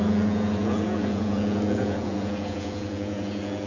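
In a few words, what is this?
engine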